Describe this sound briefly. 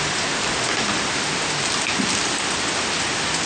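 Water splashing and dripping as hands swish and rub green peppercorns in a clay pot of water: an even watery wash with scattered small splashes and drips.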